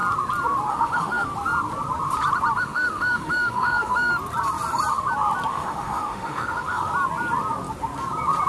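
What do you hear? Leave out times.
Many zebra doves cooing at once, their short coo notes, each rising and falling in pitch, repeating and overlapping without pause.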